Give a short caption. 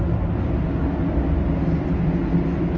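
Spray paint booth's ventilation fans running: a steady rushing hum with a low droning tone underneath.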